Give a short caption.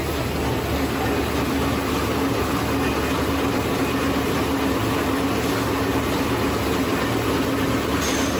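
Facial tissue packing machine running.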